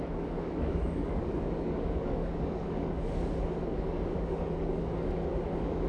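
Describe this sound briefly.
Inside an R62A subway car in motion: a steady rumble of wheels on track under a constant low hum.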